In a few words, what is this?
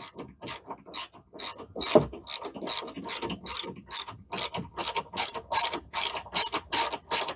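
ratchet wrench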